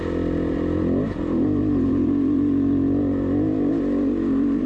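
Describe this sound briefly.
Dirt bike engine running under way on a rough dirt trail, its revs rising and falling over and over as the throttle opens and closes.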